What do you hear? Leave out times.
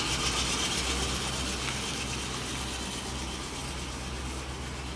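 A steady low machine hum, like an idling engine.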